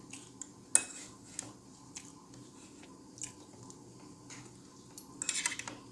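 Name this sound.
cutlery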